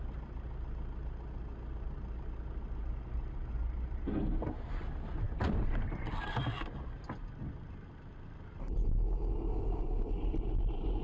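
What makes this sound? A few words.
car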